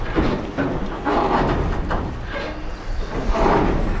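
Loose metal pieces hanging off the end of a pier as a wave baffle, clanging and clunking irregularly as small waves knock them about, a loud metallic banging over a low rumble.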